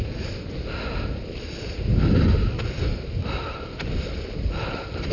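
Wind buffeting the microphone over the swish of skate skis gliding on a snow trail, in a rhythm of strides a little over a second apart, with a louder gust of rumble about halfway through.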